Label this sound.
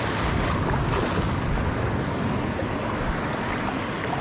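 ocean waves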